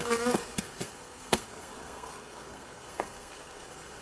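Honeybees buzzing over an open hive. The buzz is louder in the first half second, and a few sharp knocks come through it, the loudest about one and a half seconds in.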